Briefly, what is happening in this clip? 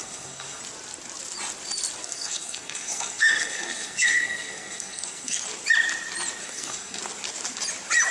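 Border Collies barking, about fifteen sharp, high-pitched barks at irregular intervals, some in quick doubles and triples.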